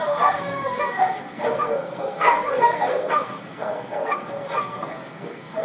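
A dog whining in a string of short, high, gliding calls. The first is a longer whine that falls in pitch.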